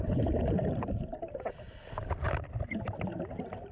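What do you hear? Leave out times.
Diver breathing through a scuba regulator underwater: hissing inhalations with a faint whistle alternate with loud rumbling, bubbling exhalations, about five breath cycles.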